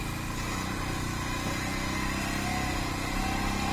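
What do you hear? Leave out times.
Can-Am ATV engine running at low speed on a rough dirt trail, its pitch rising and falling as the throttle is worked on and off.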